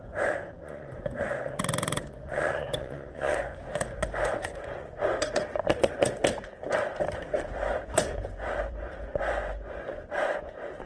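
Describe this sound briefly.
An airsoft player's breathing and movement noise.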